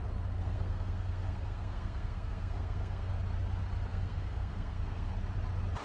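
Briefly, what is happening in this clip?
Diesel railcar engine of the Shikoku Mannaka Sennen Monogatari train running at the platform with a steady low hum that grows louder.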